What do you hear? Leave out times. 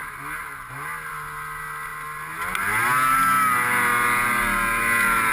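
Ski-Doo 600 HO two-stroke snowmobile engine held at high revs while plowing through deep powder, its pitch wavering with the load.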